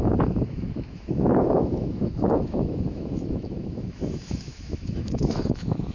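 Wind buffeting the microphone on an exposed mountainside: a low rumble that swells in irregular gusts.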